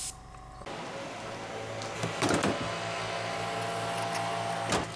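Airbrush spraying with a steady hiss that cuts off just after the start. It gives way to a steady low hum with two loud knocks, one about halfway and one near the end.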